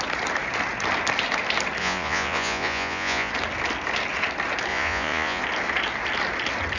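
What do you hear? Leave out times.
A short hush.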